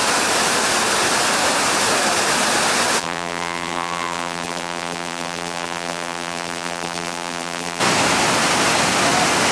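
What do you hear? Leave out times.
Loud, steady rushing roar of a big whitewater rapid pouring down a steep rock slide.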